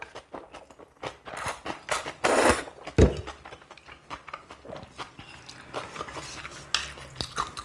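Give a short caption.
Close-miked eating of kalguksu noodle soup and spicy kimchi: chewing and crunching.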